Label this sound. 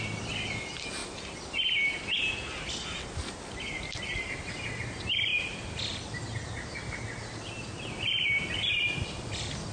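bird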